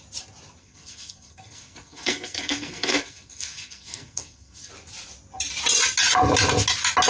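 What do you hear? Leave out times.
A wooden pestle and a metal spoon knocking and scraping in a clay mortar as tomatoes are bruised and tossed for som tam.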